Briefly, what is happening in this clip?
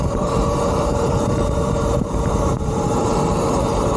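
Talaria Sting MX4 electric dirt bike cruising at road speed: heavy wind rumble on the microphone over a steady whine from the electric motor and drivetrain.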